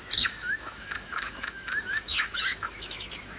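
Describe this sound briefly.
Wild birds calling, with assorted chirps, whistles and short sliding calls.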